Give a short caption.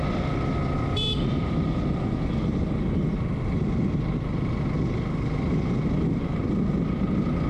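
Motorcycle engine running steadily at cruising speed, mixed with wind rush on a helmet-mounted camera.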